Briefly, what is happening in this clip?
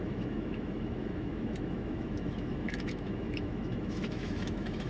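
Steady hum and rush inside a parked car from its idling engine and air-conditioning blower.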